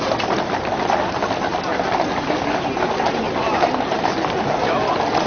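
Horses' hooves striking the paved road as a troop of mounted cavalry walks past, under the steady chatter of a large crowd.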